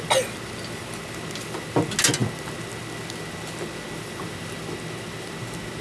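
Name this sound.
plastic bag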